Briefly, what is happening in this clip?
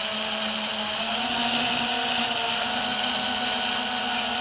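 FPV quadcopter's brushless motors and propellers whining in flight, the pitch following the throttle.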